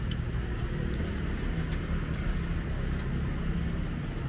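Steady road-traffic noise with the low hum of passing vehicle engines.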